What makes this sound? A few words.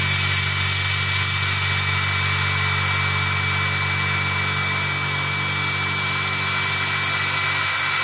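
milling machine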